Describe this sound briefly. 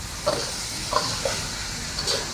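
Stir-frying: a spatula stirring and scraping seasoned fried pork and other ingredients in a hot pan.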